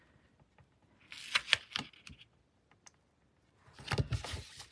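Cardstock and paper being handled on a table: two short spells of rustling and light clicks, about a second in and again near the end, with quiet between.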